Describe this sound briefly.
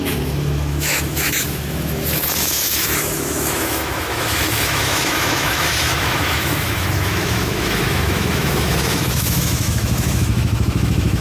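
Two sharp clicks.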